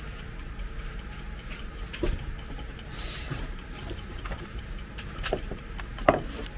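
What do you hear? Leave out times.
Occasional light clicks and knocks of small parts being handled on a workbench.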